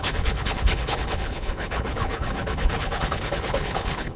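Painted wooden tabletop being hand-sanded with sandpaper in quick back-and-forth strokes, a steady scratchy rasping that stops abruptly near the end.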